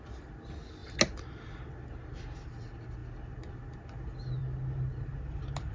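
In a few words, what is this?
tapping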